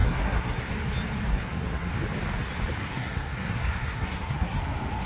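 Steady low outdoor rumble with no distinct event, uneven in level.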